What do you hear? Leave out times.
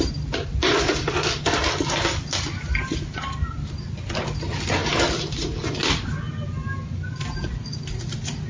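Upturned wicker basket shuffling and knocking on a wooden floor, with the toy balls inside it rattling and jingling.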